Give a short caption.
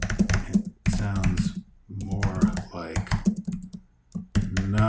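Typing on a computer keyboard in quick bursts of key clicks.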